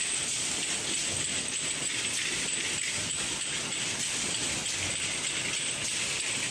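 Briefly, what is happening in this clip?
Vertical bottle washing machine running: water jets spraying inside its enclosure with a steady, rain-like hiss, and frequent sharp clicks from the glass bottles knocking together as they are fed through.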